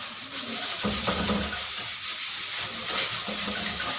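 A broom brushed quickly back and forth against a ventilation grille, sweeping off dust: a steady, dense, dry scratching rustle.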